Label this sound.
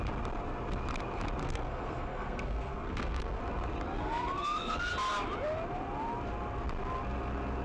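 car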